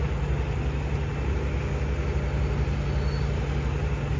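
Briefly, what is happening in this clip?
Hitachi ZX170W wheeled excavator's diesel engine running steadily while the machine works its boom and arm.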